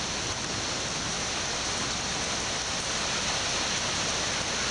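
Steady rain from a rainstorm falling, an even, unbroken hiss.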